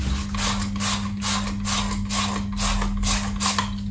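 Plastic trigger spray bottle pumped rapidly, about ten quick squirts at roughly three a second, each with a short hiss of spray and a click of the trigger.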